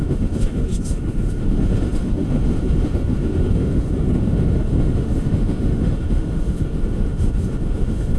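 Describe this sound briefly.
Wind buffeting the camera microphone.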